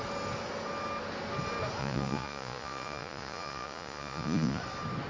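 A construction machine's backup alarm beeping steadily, about three beeps every two seconds, over the running of heavy diesel equipment. There are two louder low rumbles about one and a half and four seconds in.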